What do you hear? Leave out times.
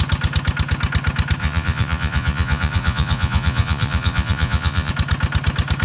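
A small engine running steadily with an even, rapid thudding beat.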